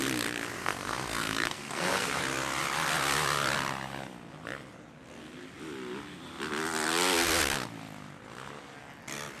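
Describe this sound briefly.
Several motocross dirt bike engines racing, revving up and down in pitch as the riders accelerate and back off, with abrupt changes in the engine sound from one shot to the next.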